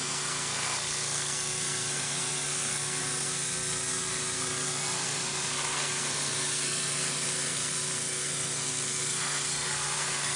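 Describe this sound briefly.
A pressure washer's small engine running steadily, under the loud hiss of its high-pressure water jet spraying against wooden fence boards.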